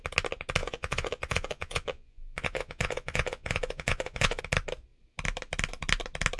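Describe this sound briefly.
Typing on a modded James Donkey A3 mechanical keyboard with Gateron Orange switches and MT3 profile ABS keycaps.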